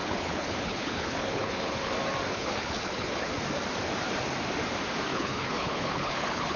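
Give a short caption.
Ocean surf washing steadily onto the beach, with some wind.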